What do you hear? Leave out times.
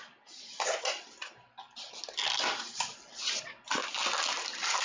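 Small metal hardware and the sheet-steel PC case being handled: irregular clinking, clicking and rattling, with a few sharper knocks.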